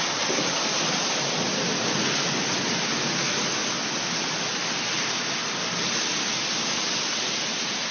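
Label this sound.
rain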